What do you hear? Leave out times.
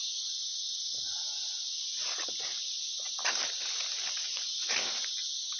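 Steady high-pitched chorus of tropical forest insects, crickets and the like.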